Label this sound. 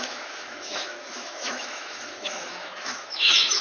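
bird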